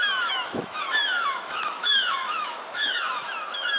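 A flock of birds calling at once: many short calls, each falling in pitch, overlapping several times a second. A brief low thump comes just under a second in.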